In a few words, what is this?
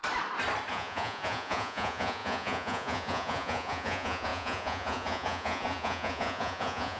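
motorcycle engine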